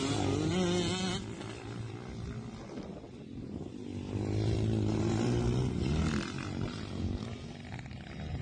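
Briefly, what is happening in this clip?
Dirt bike engines revving as the bikes ride along a dirt track, the pitch climbing and falling through the gears.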